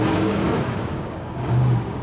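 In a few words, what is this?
monster truck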